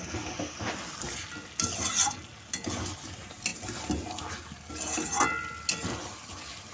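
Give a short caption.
Spatula scraping and knocking against a metal karahi at irregular moments as chicken and potato chunks are stirred through a thick masala, over a light steady sizzle of frying.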